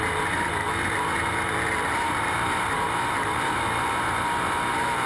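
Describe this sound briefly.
Sprint car's V8 engine running at racing speed on a dirt oval, heard close-up from a camera mounted on the car's roll cage. It runs loud and steady, with the engine note dipping briefly a couple of times as the driver lifts and gets back on the throttle.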